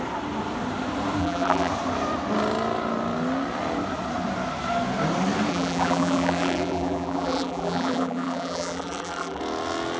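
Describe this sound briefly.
Drift cars' engines revving up and down over and over as they slide around on wet pavement, several at once, with a few bursts of hissing tyre noise.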